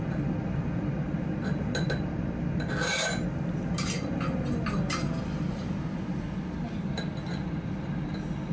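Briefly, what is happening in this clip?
Tableside cooking and tableware sounds over a steady low hum.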